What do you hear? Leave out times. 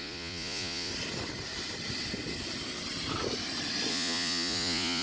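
Air ambulance helicopter running on the ground before take-off: a steady turbine whine over the rotor noise.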